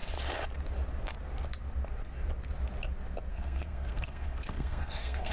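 Bites into a flaky strawberry and cream-cheese danish pastry: two loud crackly crunches of the crust, about half a second in and near the end, with small chewing clicks between. A steady low rumble lies under it all.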